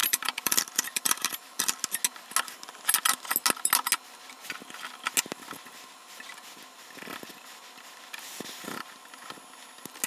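Sheet-metal panels, small metal brackets and screws being handled and fitted, played back sped up, which makes a dense run of sharp metallic clicks and clinks. The clicks thin out after about four seconds to a few scattered ticks.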